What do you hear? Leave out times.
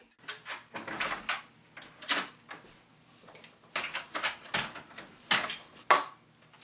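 A series of short knocks and rustles as a paper coffee cup, papers and a textbook are set down one after another on a table.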